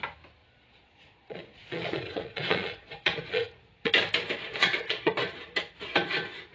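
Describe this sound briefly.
Metal kettle of a small popcorn machine clattering as it is tipped and its handle worked: scattered clicks and knocks.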